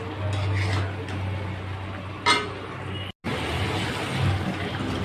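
Steel spatula stirring and scraping vegetables and fish heads in a metal kadai, with one sharp clink of the spatula against the pan about two and a half seconds in. After a brief break, water is poured into the pan and splashes over the vegetables.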